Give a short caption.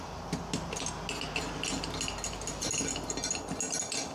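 Small steel hardware (nuts, washers and a bolt) clinking and rattling against a welded steel bracket as the pieces are handled and fitted together.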